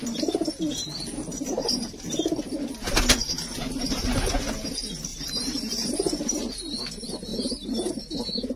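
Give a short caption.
A flock of domestic pigeons cooing continuously in a low, overlapping murmur.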